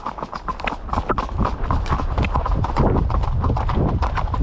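Icelandic horse cantering, its hooves striking the ground in quick, rapid beats, with a low rumble building from about two seconds in as the pace picks up.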